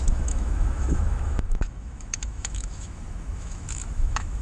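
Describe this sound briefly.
Light clicks and scrapes of gloved hands disconnecting fittings on top of a diesel engine and packing rags into the open ports.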